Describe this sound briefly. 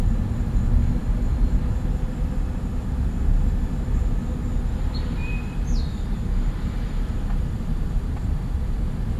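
Car driving along at a steady pace.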